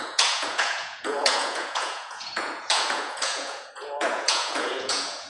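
Table tennis balls clicking off rubber paddles and bouncing on the tables in fast rallies, sharp irregular clicks about two to three a second, each with a short echo in the hall.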